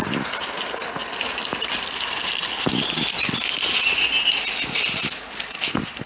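Young nine-banded armadillos rooting and scratching through dry leaf litter, making scattered crackles and rustles.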